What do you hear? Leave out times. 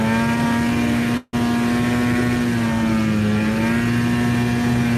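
Bombardier snowmobile engine running under throttle, its pitch rising and falling again and again as the throttle is worked.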